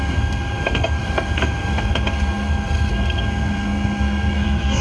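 Boeing 777 flight deck while taxiing: the steady low rumble of the airliner rolling on its engines, with a steady hum, and a quick run of sharp switch clicks about a second to two and a half seconds in as the after-landing switches are set.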